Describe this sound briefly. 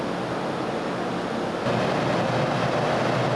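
A ship's engines and exhaust from its funnel running at the quay: a steady roar with a low hum underneath.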